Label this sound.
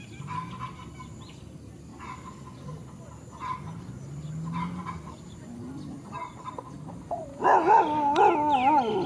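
dog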